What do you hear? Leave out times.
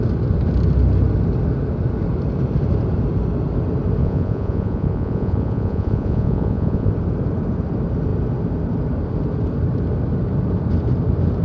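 Steady road noise inside a moving car's cabin: low tyre rumble and engine hum at a constant cruising speed.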